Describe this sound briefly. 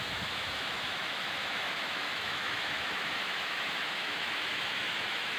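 Tall waterfall cascading down a rock face, its falling water making a loud, steady, even rush that holds at one level throughout.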